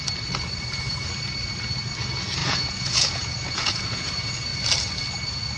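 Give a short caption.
Steady outdoor ambience: a low rumble under steady high-pitched whining tones at two or three pitches.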